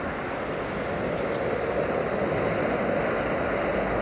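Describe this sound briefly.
Diesel multiple unit train running past on the track.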